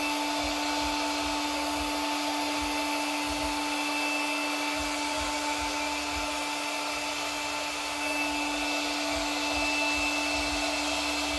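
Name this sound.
blower motor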